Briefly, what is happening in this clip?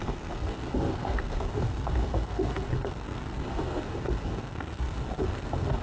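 Small kayak rocking at sea, water slapping and knocking against its hull.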